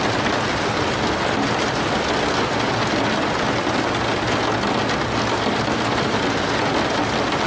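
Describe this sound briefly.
Steady rain falling, an even hiss with scattered drop ticks.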